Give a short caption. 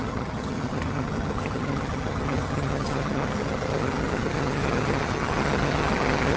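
Diesel tractor engine running as it drives up carrying a heavy crate on its front loader, growing louder as it nears.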